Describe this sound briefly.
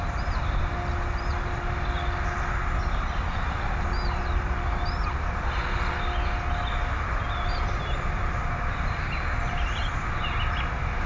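Woodland ambience: a steady low outdoor rumble, with small birds chirping now and then.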